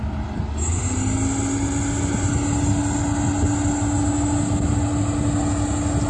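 Komatsu PC270 hydraulic excavator's diesel engine running with a steady drone over a low rumble; about half a second in its tone steps up in pitch and a high thin whine joins and holds.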